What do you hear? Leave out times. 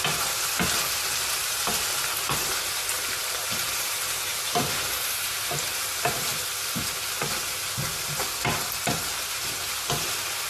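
Tofu cubes, bell peppers and onion sizzling in a frying pan as the added vinegar cooks off, with a steady hiss. A wooden spatula stirs them, giving irregular sharp taps and scrapes against the pan.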